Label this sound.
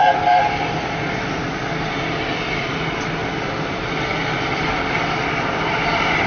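steam locomotive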